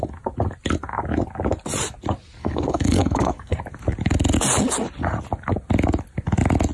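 English bulldog snuffling and breathing heavily as it noses and mouths a blanket, with the fabric rustling, in irregular bursts.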